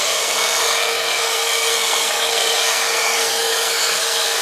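Head Kandy Commitment Issues hot-air blow-dry brush running steadily, a rush of blown air with a steady motor whine, while a section of hair is dried and curled on the brush.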